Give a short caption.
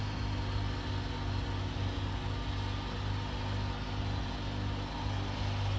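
A motor running steadily, a constant low engine drone with an even hum that wavers a little in strength.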